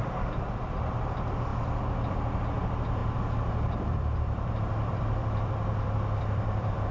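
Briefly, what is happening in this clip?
Semi truck's diesel engine droning steadily with road and tyre noise, heard from inside the cab while cruising at highway speed.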